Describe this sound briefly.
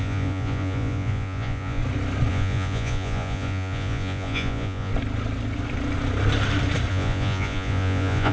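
ATV engine running faintly at low speed.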